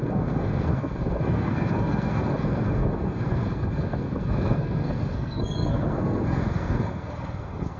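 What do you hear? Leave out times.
A motorcycle or scooter engine running steadily while riding, heard from the saddle with rushing road and wind noise.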